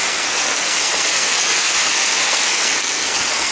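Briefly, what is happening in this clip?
Whitewater rapids rushing steadily around a paddle raft as it runs the rapid, an even, loud churn of water.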